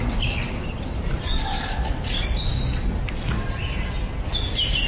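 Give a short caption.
Several small birds singing and calling, with many short chirps and trills through the whole stretch over a steady low rumble.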